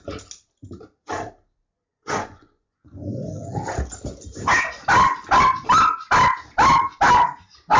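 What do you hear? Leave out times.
Boxer dog growling in low rumbling stretches with scattered short yips and barks, breaking into a rapid run of about ten loud barks late on.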